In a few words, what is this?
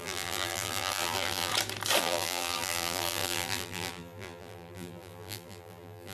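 card pack wrapper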